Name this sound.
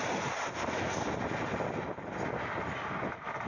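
train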